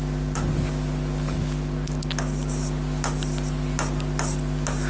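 A steady low electrical hum with about nine faint, irregular clicks and taps scattered through it.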